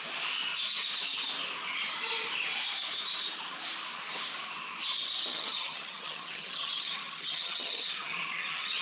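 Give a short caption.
Many small birds chirping and calling together in a dense, continuous chorus.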